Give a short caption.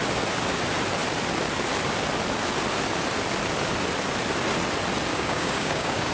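Steady, even rushing hiss that does not rise, fall or break, with no bangs or bursts in it.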